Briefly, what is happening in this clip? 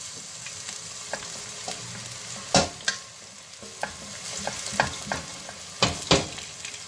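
Chopped onion sizzling as it goes into hot corn oil and ghee in a stainless steel pot, a steady frying hiss.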